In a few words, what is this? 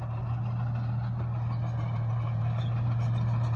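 heavy machinery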